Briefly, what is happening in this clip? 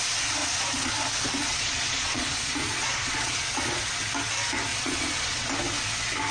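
Chicken 65 in a thin sauce sizzling and steaming in a hot non-stick frying pan, water just added. A metal slotted spatula stirs it, scraping and tapping against the pan in irregular clicks.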